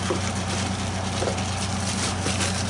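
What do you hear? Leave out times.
Scattered light knocks, clicks and rustles of a plastic food tub and thin plastic gloves as sticky bread dough is shaken out of the tub, over a steady low hum.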